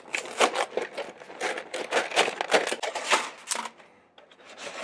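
Cardboard pasta box being opened and a plastic tray of dry manicotti shells pulled out and set on a wooden cutting board: a run of quick crackles and clicks that dies away about four seconds in.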